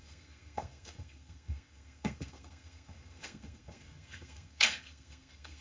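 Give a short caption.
A few sharp clicks and knocks.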